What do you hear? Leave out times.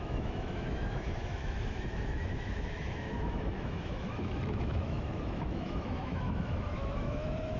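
A pack of racing go-karts running hard on an indoor track. Several motor whines rise and fall in pitch as the karts brake and accelerate through the corners.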